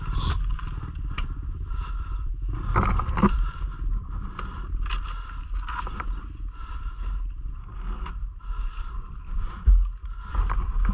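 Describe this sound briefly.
Yamaha WR450 dirt bike's single-cylinder four-stroke engine running as the bike rides down a rocky trail. Frequent knocks and clatter come from the bike jolting over rocks and ruts.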